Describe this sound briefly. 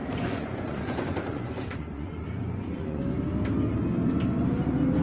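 A 2019 Nova Bus LFS CNG city bus under way, heard from on board.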